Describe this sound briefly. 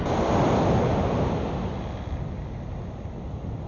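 Jet engine noise from an Airbus A321 climbing out after takeoff: a loud, steady rumble.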